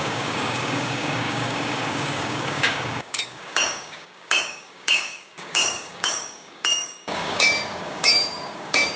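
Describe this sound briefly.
Hand hammer striking red-hot spring steel on an anvil.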